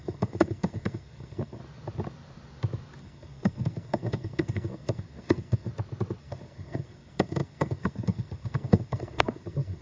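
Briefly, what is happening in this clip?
Typing on a computer keyboard: irregular runs of key clicks with brief pauses between them, as a password and an e-mail address are entered.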